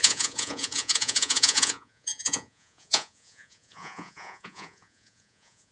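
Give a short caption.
Wire whisk beating wheat starch into milk in a glass bowl.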